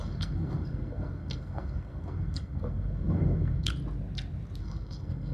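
A person chewing raw beef tripe with the mouth close to the microphone, making many short, sharp smacking clicks at an irregular pace, with a steady low hum underneath.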